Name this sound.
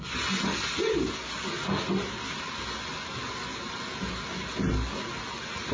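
kitchen cabinets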